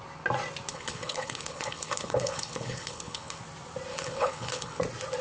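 Cumin and fenugreek seeds crackling and sizzling in hot oil with whole spices, with a wooden spatula stirring and scraping the pot: the tempering stage (tadka) of the dish. It sounds like a stream of quick, irregular pops and clicks.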